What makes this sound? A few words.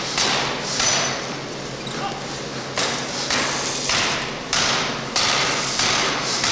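forging hammer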